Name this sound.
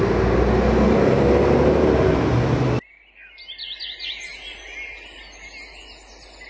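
birds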